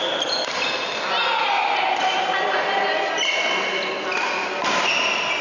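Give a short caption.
Badminton rally in a reverberant hall: repeated sharp hits of rackets on the shuttlecock, mixed with many short, high squeaks of court shoes on the wooden floor.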